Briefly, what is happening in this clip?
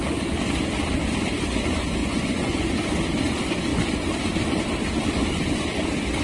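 Water gushing steadily from an outfall at a seawall into the sea, a constant rushing sound that does not let up.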